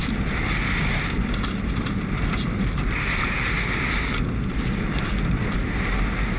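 Wind rushing over the microphone of a rider's head-mounted camera while a horse gallops across grass, with the dull rumble of its hooves on the turf underneath.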